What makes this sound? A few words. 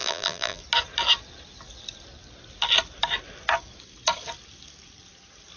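frying eggs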